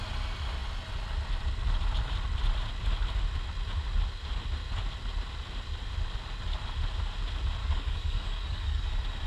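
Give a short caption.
Motorcycle engine running under way, mixed with wind rushing over the camera's microphone.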